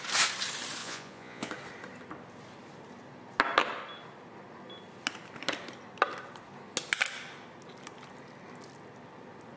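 Aluminium foil crinkling as it is peeled back from a tray, then a string of sharp clicks and knocks as a snap-lid plastic food container is opened and a fork clinks against the dishes.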